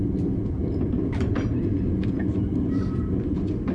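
Blacksmith's forge running with a steady low rumble, with a few light metallic clinks of tools about one and a half seconds in and again near the end.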